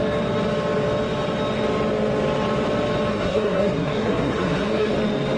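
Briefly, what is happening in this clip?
Engine of a forage chopper rig running steadily under load while cutting standing corn for silage, heard from the cab.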